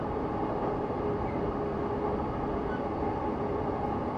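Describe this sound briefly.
Onboard running sound of a JR East E233 series motor car.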